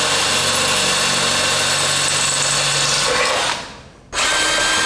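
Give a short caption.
Power drill boring holes in sheet metal for a garage door lock's mounting bracket.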